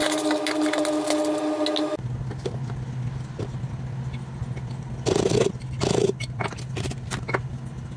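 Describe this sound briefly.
Glass and plastic spice jars clicking, knocking and scraping on a kitchen counter as they are handled and their contents poured from one jar to another.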